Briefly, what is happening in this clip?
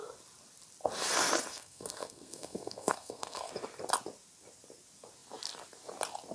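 Close-miked eating by hand: wet chewing of mouthfuls of rice mixed with sag (cooked greens), full of sharp mouth clicks.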